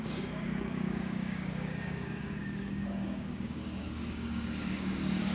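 An engine running steadily at an even pace, a low, unbroken drone.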